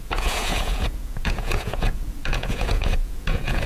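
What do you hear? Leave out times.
Fingernails tapping and scratching on a plastic milk bottle held right at the microphone.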